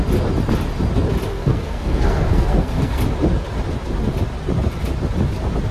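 GSRTC AC 2×2 luxury coach under way: steady road and engine rumble with a few light rattles and clicks.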